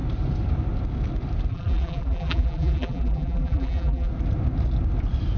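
Car driving, heard from inside the cabin: a steady low rumble of engine and tyres on the road, with one brief click about two and a half seconds in.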